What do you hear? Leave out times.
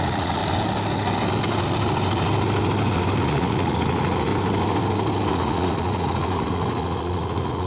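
Mahindra Yuvo 575 DI tractor's four-cylinder diesel engine running steadily under load while it pulls a rotary tiller through dry soil.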